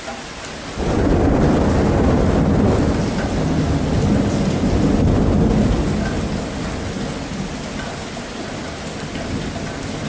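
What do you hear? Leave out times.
Steady rain with two rolls of thunder.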